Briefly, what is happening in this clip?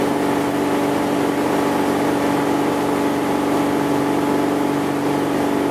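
Ski boat engine running at a steady towing speed, one unchanging drone, over the rush of water and wind.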